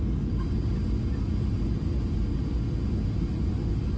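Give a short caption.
Cabin noise of a Boeing 737-800 on final approach and landing: a steady, loud rush of airflow and CFM56 engine noise.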